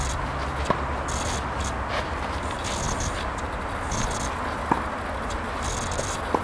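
Tennis balls struck by rackets, heard as three sharp pops: about half a second in, around four and a half seconds in, and near the end. Under them runs a steady outdoor hiss.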